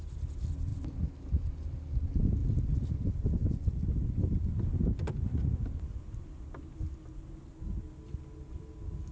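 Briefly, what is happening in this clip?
Wind buffeting the microphone, a low rumble that rises and falls in gusts, with a few faint light clicks.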